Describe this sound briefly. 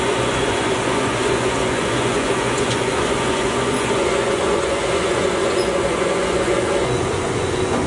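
Oil poured into a large iron kadai.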